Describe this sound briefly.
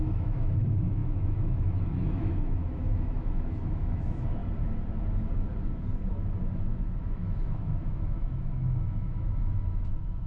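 CAF Urbos 100 tram slowing into a stop.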